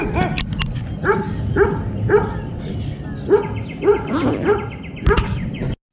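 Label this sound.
animal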